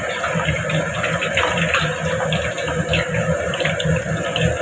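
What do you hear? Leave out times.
Potato slices deep-frying in hot oil: a steady sizzling and bubbling, studded with many small crackles.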